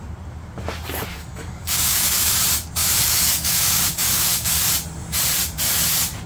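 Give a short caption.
Compressed-air paint spray gun run at low working pressure, giving a steady hiss of air and paint. The hiss is broken by many brief stops as the trigger is let off between passes.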